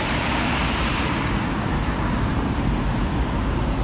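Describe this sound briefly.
Road traffic going by.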